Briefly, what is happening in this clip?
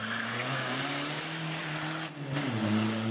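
Race car engine revving hard, its pitch climbing, with the tyres squealing as it is driven fast through a turn.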